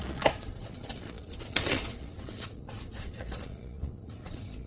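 Raw spare ribs and a foam meat tray being handled, with faint rustling and crinkling and two sharp clicks, about half a second and just under two seconds in.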